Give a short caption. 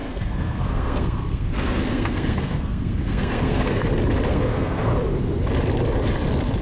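Wind buffeting a bike-mounted camera's microphone as a mountain bike rides fast down a dirt trail, with its knobby tyres rolling on the dirt and occasional knocks as the bike goes over bumps. The noise stays loud and steady apart from a few brief dips.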